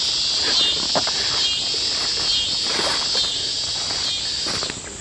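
Evening insect chorus: a high-pitched rasping drone that pulses in uneven beats and cuts out about five seconds in, with faint rustles and ticks underneath.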